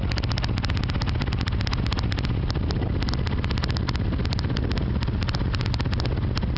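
Racing quad's engine running loud and steady, with no rise or fall in revs.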